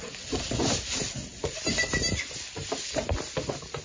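Pygmy goats: a short bleat about two seconds in, amid scattered knocks and rustling, with one sharp knock a little after three seconds.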